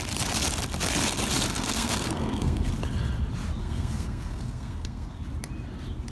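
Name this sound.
paper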